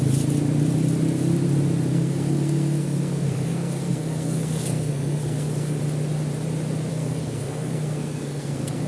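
Shallow river rapids rushing steadily, under a steady low drone.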